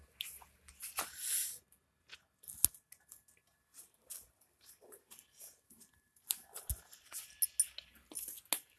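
A puppy scuffling and chewing close by: irregular rustles, scratches and clicks, with a few sharp knocks.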